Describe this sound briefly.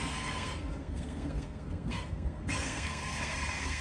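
Trains rolling slowly through a station.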